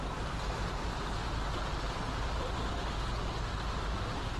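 Steady rush of fast, turbulent river water pouring out below a dam spillway, with a deep continuous rumble underneath.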